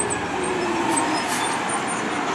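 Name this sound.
garbage truck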